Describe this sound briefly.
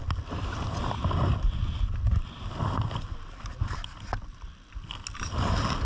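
Rustling and handling noise on a body-worn camera as the wearer shifts behind cover, with wind buffeting the microphone and a few sharp clicks scattered through.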